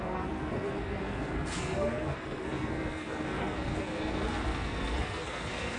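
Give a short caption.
City street traffic: cars and a bus running close by, a steady low rumble with a few short sharp clicks.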